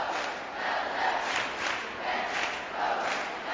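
Crowd of supporters chanting and shouting in a steady rhythm, about three beats a second, in a sports hall.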